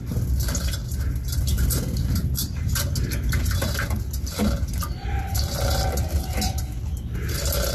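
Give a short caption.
Small cage birds bathing in a shallow metal water bowl: a faint, irregular patter of splashes and water flicks as they dip and shake their wings.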